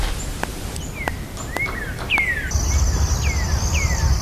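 Crickets trilling steadily at night, giving way to a songbird repeating clear whistled notes that slide down in pitch, about two a second, over a steady high insect drone.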